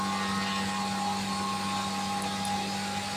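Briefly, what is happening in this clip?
Steady drone of an aircraft cockpit.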